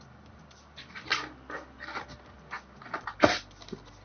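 Handling noise from unpacking gimbal parts: irregular clicks, knocks and short scrapes of plastic and metal parts against a foam packaging tray. The loudest is a sharp knock about three and a half seconds in.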